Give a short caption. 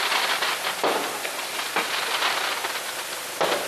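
Firecrackers going off.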